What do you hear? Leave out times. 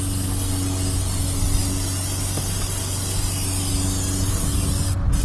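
Aerosol spray paint can spraying a steady hiss.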